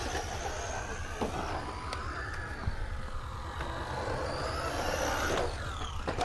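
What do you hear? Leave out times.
Electric RC car's motor and drivetrain whining, the pitch rising and falling as it speeds up and slows across the concrete, with a few sharp knocks and clatters.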